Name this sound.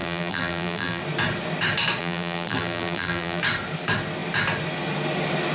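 hammer on anvil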